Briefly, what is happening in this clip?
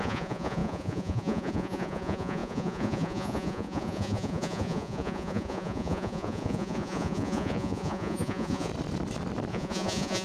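Running noise of an Indian Railways express coach at speed, wheels on rail with wind on the microphone, as it passes a train on the next track.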